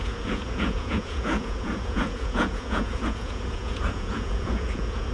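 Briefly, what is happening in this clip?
Honeybees buzzing around an open hive, with scattered knocks and clicks from the wooden hive boxes and roof being handled.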